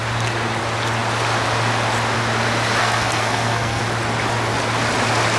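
Steady rush of water along a rocky cove shore, with a constant low machine hum underneath.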